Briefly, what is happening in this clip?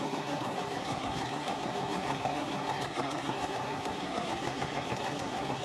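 Toyota electric sewing machine running at a steady speed, its needle stitching rapidly and evenly down a long straight seam.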